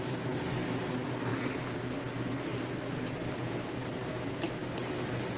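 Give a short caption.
Steady hum of a large warehouse store's ventilation and refrigeration.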